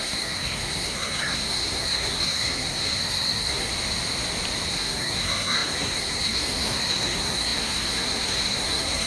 200縣道30K, Manzhou Township - Mountain path
Various bird calls, wind sound, Insect noise, Cicadas cry, traffic sound, Next to the road in the mountains
Zoom H2n MS+XY